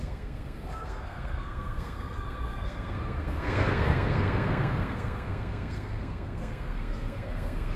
YongJing Park, Taipei City - Sitting in the park
Sitting in the park, Far from the construction site noise, Birds singing
Sony PCM D50+ Soundman OKM II
Taipei City, Taiwan, 27 April 2014